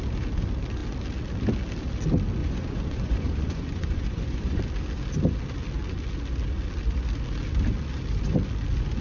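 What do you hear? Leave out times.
A car driving in rain.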